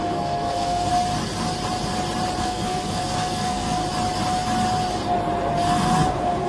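Vacuum cleaner running steadily, a constant whine over rushing air, as its hose nozzle is drawn over a cat's fur.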